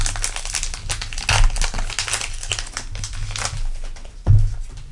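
Foil booster pack wrapper crinkling as it is torn open by hand: a run of sharp crackles, loudest about one and a half seconds in and near the end.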